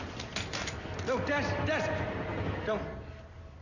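Speech only: quiet dialogue from the TV episode, a man's voice, with a short "Don't" near the end.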